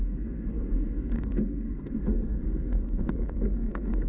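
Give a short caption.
Mountain bike rolling along a dirt trail, heard from a handlebar-mounted camera: a steady low rumble from the knobby tyres on the dirt and the bike's vibration, with a few sharp clicks and rattles from bumps.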